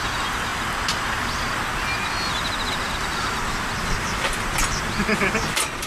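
Light clicks and metal knocks from a small folding stainless-steel camp grill being lifted and set down on a cloth mat, over steady outdoor background noise; the sharpest knock comes about five seconds in.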